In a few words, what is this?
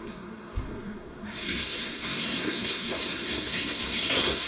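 water tap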